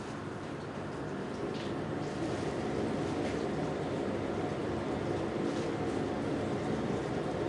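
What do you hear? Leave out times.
Steady, loud mechanical drone of the room's air extraction ventilation, with a few steady tones in it and the odd faint click.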